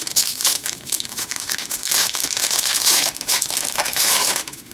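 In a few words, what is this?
foil wrapper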